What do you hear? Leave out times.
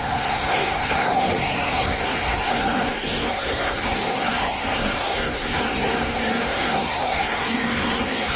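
Horizontal band sawmill running steadily, its band blade cutting lengthwise through a large log, an even machine noise with a faint steady hum.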